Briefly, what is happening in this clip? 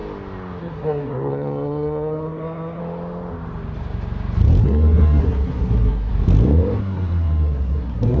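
Toyota GT 86's 2.0-litre flat-four boxer engine breathing through a Milltek sport exhaust, revved in a series of quick blips that rise and fall sharply.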